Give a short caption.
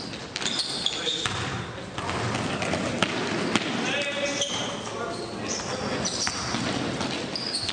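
Basketball dribbled on a gym floor, with repeated sharp bounces, during a game in a large echoing gym. Short high squeaks from sneakers are scattered through, along with players' voices and shouts.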